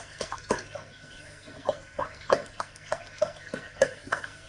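Milk being poured from a carton into a ceramic coffee mug, glugging in short, irregular gurgles and drips, about two or three a second.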